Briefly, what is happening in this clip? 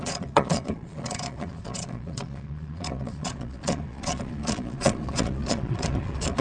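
Hand socket ratchet clicking in irregular runs as its handle is swung back and forth, tightening nuts on a steering linkage under the car. It is being worked by hand because an impact gun would not fit.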